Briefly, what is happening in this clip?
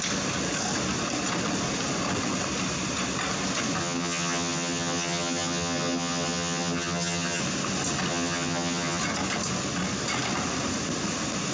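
Kobelco SK200 excavator's diesel engine running steadily under work while its bucket scrapes the dirt slope and knocks against stones, giving frequent clacks and knocks over the engine noise.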